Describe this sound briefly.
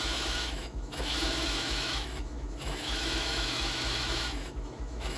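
A hole saw in a Ridgid drill press rasping as it cuts into a wooden board, over the steady hum of the motor.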